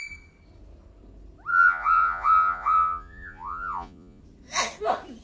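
Hill myna whistling: a rising whistle at the start, then a quick run of four whistled notes about one and a half seconds in and a single falling note, followed by two harsh, noisy calls near the end.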